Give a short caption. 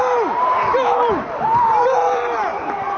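Football stadium crowd cheering and yelling during a play, many voices shouting over one another.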